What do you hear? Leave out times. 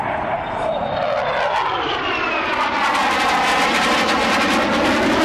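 Twin General Electric F414 turbofans of an F/A-18E Super Hornet at full power with afterburner, a loud jet roar. As the jet passes, a sweeping whoosh falls and rises in pitch, with a crackle at its loudest.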